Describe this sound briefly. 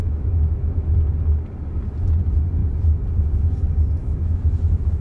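Road and tyre rumble inside the cabin of a Jaguar I-Pace electric car as it pulls away and cruises.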